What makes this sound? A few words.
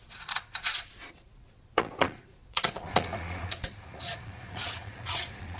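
ratchet wrench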